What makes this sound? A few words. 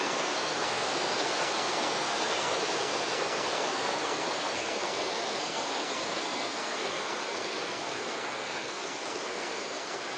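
stream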